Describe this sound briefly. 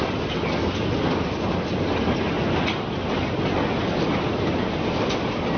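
Train running along the line, its wheels clattering over the rail joints.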